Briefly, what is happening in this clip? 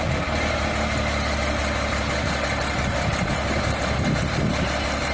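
Caterpillar 3126 inline-six turbo diesel in a Freightliner FL80 truck idling steadily.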